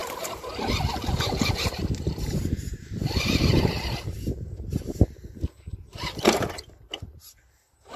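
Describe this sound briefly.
Vaterra radio-controlled rock crawler's electric motor and geared drivetrain running in stop-start throttle bursts as it climbs rock, its tyres working over loose stone.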